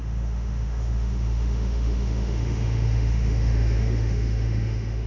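A motor vehicle's engine rumbling with a rushing noise, swelling to its loudest about three to four seconds in and then easing off, as a vehicle passing close by would.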